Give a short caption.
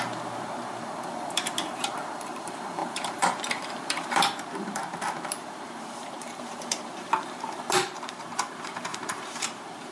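Small metal clicks and taps of screws and a small screwdriver as the X-shaped retention bracket is screwed back onto the back of a graphics card over the GPU chip.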